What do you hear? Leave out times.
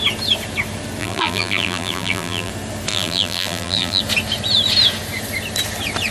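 Young Polish, Cochin and Silkie chicks peeping softly, many short high chirps scattered throughout.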